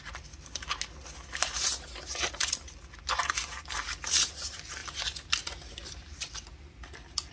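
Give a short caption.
Paper banknotes rustling and crinkling against clear plastic envelope sleeves in a cash binder as the bills are pulled out and handled. It comes as a string of short, irregular rustles.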